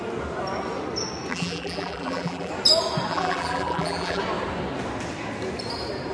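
Basketball gym sound during a game: a ball bouncing on the hardwood court, several short high squeaks of sneakers, and spectators' voices echoing in the large hall.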